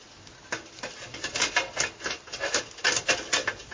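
Thin stainless-steel parts of a folding wood-burning camp stove clicking and tapping against each other as a loose front guard plate is handled and fitted onto it: an irregular string of light clicks that comes thicker from about a second in.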